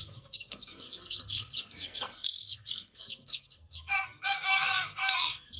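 Caged bantam chickens chirping and clucking in short high notes, then a rooster crows loudly in two parts about four seconds in.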